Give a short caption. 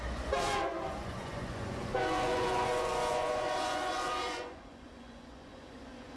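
BNSF diesel freight locomotive sounding its air horn in a series of long and short blasts.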